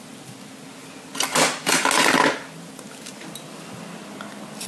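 Small handling sounds at a craft table: one sharp click about one and a half seconds in, then about half a second of rustling and clicking as scissors are picked up and brought to a white ribbon bow. A small tick follows near the end.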